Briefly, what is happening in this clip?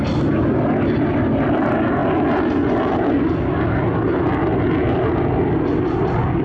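Sukhoi Su-27 fighter's twin AL-31F turbofan engines: loud, steady jet noise that holds level throughout.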